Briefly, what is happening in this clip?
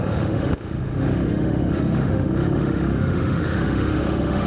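Trail motorcycle engine running under way, its pitch rising and falling with the throttle.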